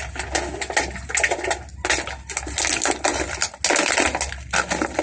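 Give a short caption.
Metallised foil snack bag crinkling and crackling as it is handled, torn open and shaken to pour out crisp potato snack chips, with crunching of the chips.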